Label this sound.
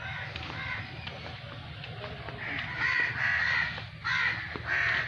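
crow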